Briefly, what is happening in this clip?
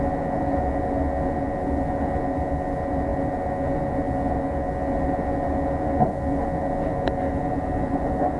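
Commercial gas water heater's burner firing at high fire, a steady hum and rush that holds level.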